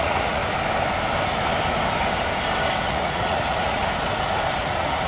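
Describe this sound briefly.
Diesel locomotive's engine running steadily under power as it approaches hauling a train of coaches.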